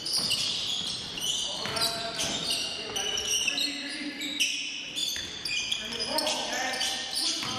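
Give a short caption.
Indoor basketball game: a basketball bouncing on a hardwood gym floor amid players' indistinct shouts, with echo from a large hall.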